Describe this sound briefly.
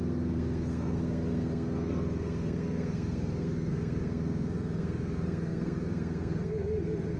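Single-engine Van's RV light aircraft's piston engine and propeller droning steadily in the cockpit at a constant power setting.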